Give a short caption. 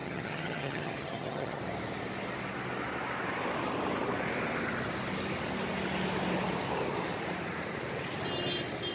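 Road traffic.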